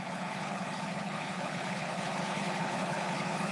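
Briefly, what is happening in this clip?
John Deere 7230R tractor pulling a John Deere 1433 large square baler at work.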